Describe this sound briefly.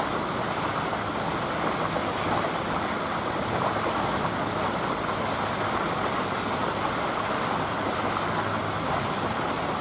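Steady rushing hiss with no distinct sounds standing out.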